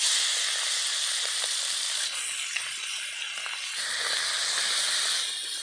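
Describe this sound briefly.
Small tangra fish, coated in turmeric, dropped into hot oil in an iron kadai.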